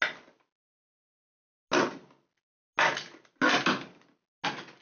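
Plastic parts of a Transformers Bumblebee action figure clicking and knocking as they are folded and snapped into place: six sharp clicks, two of them close together about three and a half seconds in.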